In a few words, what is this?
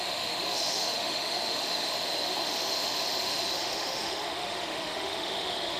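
diesel train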